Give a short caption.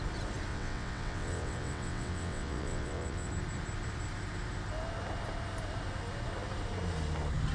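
Heavy construction machinery running: a steady diesel engine drone with pitched tones that slide up and down. The mix changes suddenly a few times.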